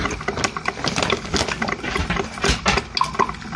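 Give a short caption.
A collie moving about on a bare plywood subfloor, its claws pattering and clicking.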